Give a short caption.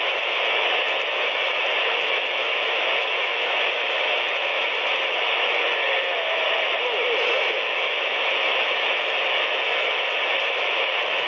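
CB radio tuned to 27.185 MHz (channel 19), its speaker giving out a steady, loud static hiss with no one transmitting.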